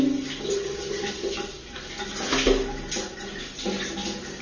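Shower water running and splashing onto a person's head and body, a steady spray with irregular splashes.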